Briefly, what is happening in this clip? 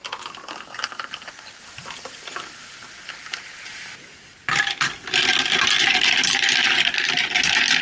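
Carbonated drink fizzing softly in two glasses over ice.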